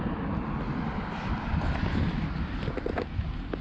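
Wind on the microphone, a steady low rumble, with a few faint knocks near the end.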